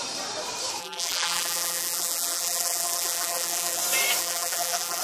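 A pyrotechnic spark fountain going off with one sharp bang a little over a second in, then hissing steadily as it sprays sparks.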